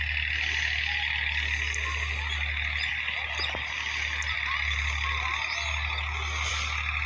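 A dense, continuous chorus of calling animals, high-pitched and finely pulsing, with a few short chirps over it and a steady low hum underneath.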